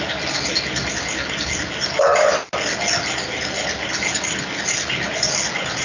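A dog barks once, about one and a half seconds in, over a steady background hiss.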